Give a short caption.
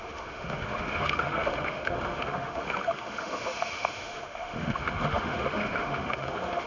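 Scuba diver breathing through a regulator underwater: a short hiss on each inhalation.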